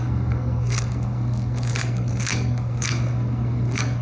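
Plastic 3x3 speed cube being turned by hand through an A-perm algorithm, its layers clicking as they snap into place: about half a dozen sharp separate clicks, over a steady low hum.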